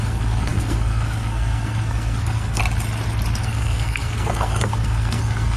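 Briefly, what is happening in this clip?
Hot water poured from a camping kettle into a metal camp mug.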